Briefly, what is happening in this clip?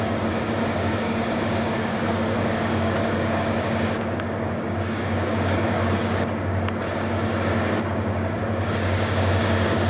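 A lashup of diesel-electric freight locomotives hauling a 50-car pipe train, their engines working hard with a steady low drone that grows louder as they approach.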